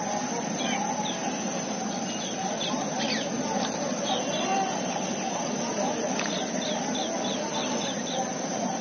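Evening pond-side ambience: a steady, high-pitched insect drone, typical of crickets, with many short bird chirps scattered through it over a faint low murmur.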